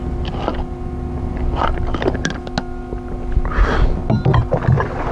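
Scattered light clicks and knocks from fishing tackle and the boat's deck as a small bass is reeled in. A short rushing noise comes about four seconds in.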